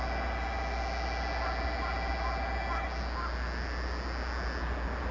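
Distant DE10 diesel-hydraulic locomotive approaching with a train of railcars: a steady low drone with a faint steady tone over it that stops about three and a half seconds in.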